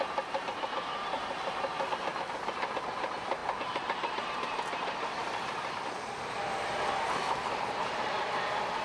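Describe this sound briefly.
Bulldozer at work: its diesel engine running under a dense, steady rattle and clank of steel crawler tracks.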